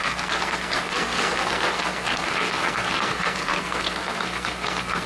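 Audience applauding: many hands clapping at once in a dense patter that eases slightly toward the end.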